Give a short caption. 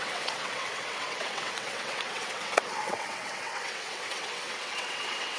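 Steady rain falling on leaves and ground: an even hiss with scattered sharp drip ticks.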